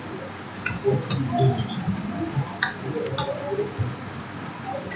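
Computer keyboard keystrokes: irregular sharp clicks, about one every half second, as a line of code is typed.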